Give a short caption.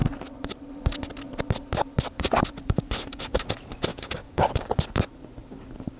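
Handling noise: many irregular scratches and sharp knocks as the recording phone is moved and rubbed about. A faint steady low hum runs underneath.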